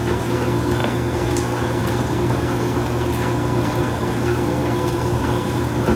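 Creamy sour cream and cheddar cheese sauce with broccoli simmering in a pan on the stove, bubbling with scattered small pops, over a steady low hum.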